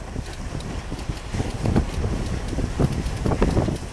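Wind buffeting the microphone over the rush of sea past a sailing yacht's hull, with a few low thumps about two, three and three and a half seconds in.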